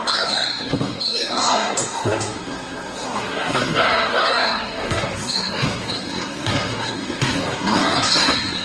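A basketball being dribbled on a hardwood gym floor, with sneakers squeaking and players' voices calling out, all echoing in a large gymnasium.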